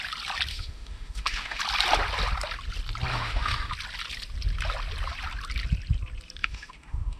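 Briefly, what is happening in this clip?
Shallow muddy water splashing and sloshing in irregular bursts, from hands working through mud to feel for fish.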